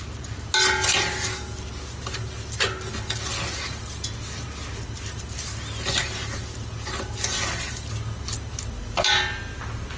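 A wooden spoon stirs wet bulgur in a stainless steel mixing bowl. The spoon knocks the bowl's side with a short metallic ring about half a second in, then come soft, scattered stirring sounds, and near the end a louder knock rings the bowl again as the spoon is set down against it.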